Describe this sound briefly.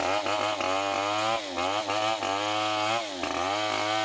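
Old Stihl 070 two-stroke chainsaw running under load, ripping lengthwise along a log.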